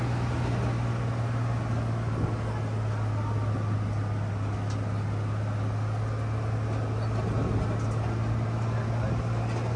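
Steady low engine drone of an open-sided passenger truck climbing a quarry track, heard from the back among the riders, with a broad rushing noise over it.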